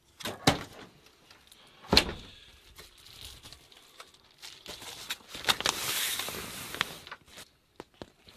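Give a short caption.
Clunks and clicks of a pickup's ARE camper-shell rear window latch and tailgate being opened.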